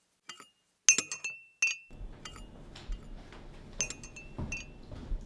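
Spoon stirring in a cup, clinking against its sides in a string of sharp, ringing clinks, loudest about a second in. A faint low room hum comes in about two seconds in.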